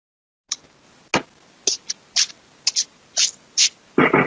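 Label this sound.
computer keyboard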